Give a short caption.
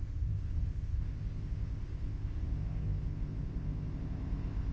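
Mazda Roadster (ND) on the move: a steady low rumble of engine and road noise.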